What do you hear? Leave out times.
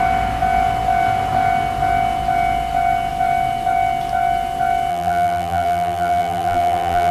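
Railway level-crossing warning bell ringing, a rapid, evenly repeated ding on one steady pitch, warning that a train is approaching.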